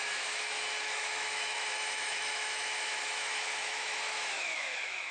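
Aimex 26 mm rotary hammer drill's motor running with no load, its trigger locked on, with a steady whine. About four and a half seconds in, the trigger lock is released and the motor spins down, falling in pitch and fading out.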